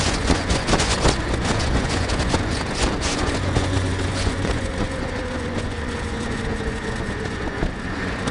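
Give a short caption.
Kawasaki W650 air-cooled parallel-twin motorcycle engine running under way, with wind rushing over the microphone.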